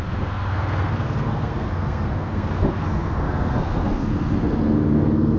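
An engine running with a steady low hum, growing louder over the last second or so.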